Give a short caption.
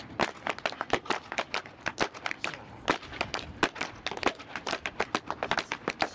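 Tap shoes striking portable wooden tap boards, with two dancers trading rhythms: a fast, dense stream of taps that never breaks.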